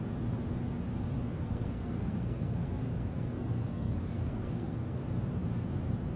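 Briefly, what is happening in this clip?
Steady low hum with a faint hiss: the room tone of an indoor hallway while nobody speaks.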